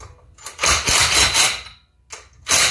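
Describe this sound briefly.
Cordless impact driver hammering on the engine's 10 mm bolts to break them loose.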